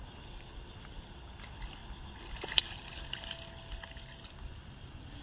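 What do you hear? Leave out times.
A hooked channel catfish being reeled in on a light rod: faint water sloshing and scattered clicks of rod and reel handling.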